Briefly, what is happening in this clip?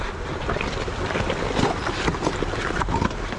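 Wind buffeting the microphone: a heavy, steady low rumble with scattered crackles and knocks.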